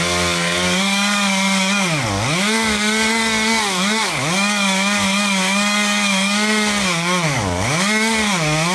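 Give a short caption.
Two-stroke Stihl chainsaw running at high throttle and cutting through a large post oak log.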